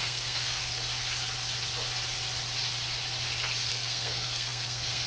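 Shrimp, taro slices and bok choy stems sizzling steadily in hot oil in a wok as they are oil-blanched, with a steady low hum underneath.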